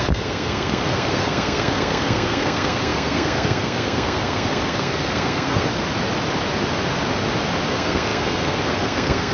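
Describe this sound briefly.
Steady rushing noise inside a moving bus, with no engine tone standing out.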